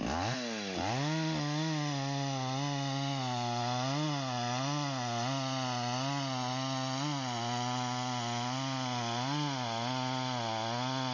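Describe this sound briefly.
Solo by AL-KO 652 two-stroke petrol chainsaw cutting through a log under load.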